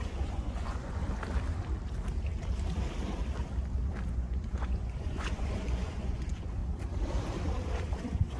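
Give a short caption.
Wind buffeting the microphone with a steady low rumble over the open-air hiss of a calm seashore, with scattered light scuffs and clicks of footsteps on the gritty concrete path.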